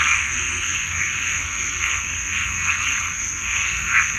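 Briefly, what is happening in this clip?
Dense night chorus of many frogs calling at once: a breeding chorus of overlapping croaks, with a steady high-pitched drone underneath.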